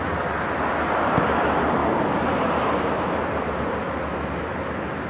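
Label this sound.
ambient noise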